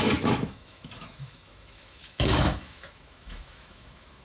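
A glass lid clattering as it is set down on a wok. About two and a half seconds in comes one heavy thud from a kitchen cupboard being opened.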